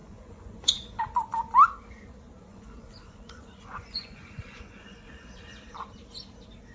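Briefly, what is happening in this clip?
White-bellied caique whistling.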